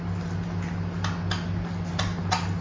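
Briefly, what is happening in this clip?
Small irregular clicks and smacks of monkeys eating by hand, picking food from trays and chewing, over a steady low hum.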